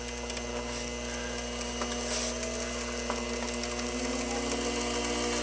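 A McMillan Electric 90-volt DC treadmill motor running on its speed controller over a steady electrical hum. Its whine slowly rises in pitch and grows a little louder as the speed is wound up.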